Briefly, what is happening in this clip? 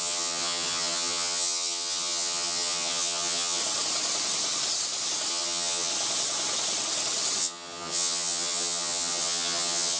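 Binks Model 7 siphon-feed spray gun with a 1.8 mm fluid tip spraying a wet coat of single-stage acrylic urethane at about 25 psi: a steady hiss of air and atomised paint.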